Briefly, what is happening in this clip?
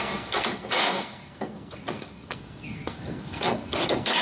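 DeWalt cordless driver run in short, irregular bursts, driving lag screws through a steel mounting bracket into sheet-metal building trim, with metallic knocks. The lag screws are not gripping in the thin sheet metal.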